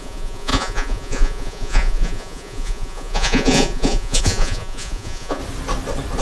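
Scattered clicks and light knocks of a hand screwdriver and fingers working on a ceiling exhaust fan housing, with a dull thump about two seconds in and a quick run of clicks a little past the middle.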